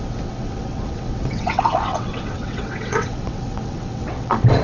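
Water poured from a glass bottle, with a brief run of trickles and drips about two seconds in, then a soft knock near the end.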